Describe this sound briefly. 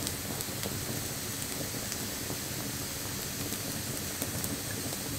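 Wood campfire burning and crackling, with scattered sharp pops over a steady low rush.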